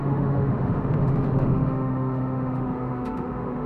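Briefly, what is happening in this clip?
Toyota Prius ZVW30's 1.8-litre 2ZR-FXE four-cylinder engine running hard, heard inside the cabin with road and wind noise.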